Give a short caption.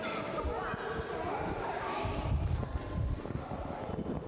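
Thuds of children's feet running and landing on a sports-hall floor and gym mats, with background chatter of children's voices.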